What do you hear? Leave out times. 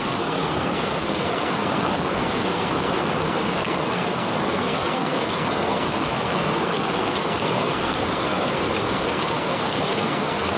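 Steady rain falling: an even, unchanging hiss of many drops.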